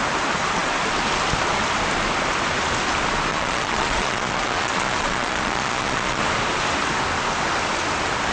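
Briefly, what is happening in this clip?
Campfire of burning logs and embers giving a steady hiss, with a few faint crackles.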